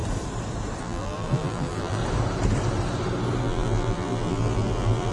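Steady engine and road rumble of a taxi heard from inside its cabin while it drives along city streets.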